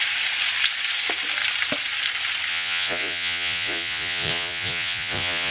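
Freshly added cut raw potatoes frying in hot oil in a skillet: a steady sizzle with scattered small crackles and pops.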